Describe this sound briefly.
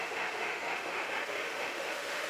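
O-scale model trains running on three-rail track, with a steady rolling rumble and clatter.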